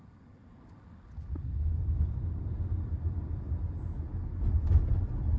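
Low, steady road rumble inside the cabin of a 2024 Tesla Model Y, an electric car, rising about a second in as the car gets moving and then holding.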